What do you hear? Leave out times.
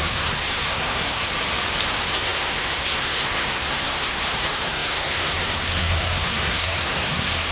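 Steady rain falling on a surface, an even hiss of drops.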